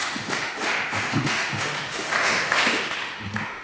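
Light applause, many hands clapping, fading out near the end.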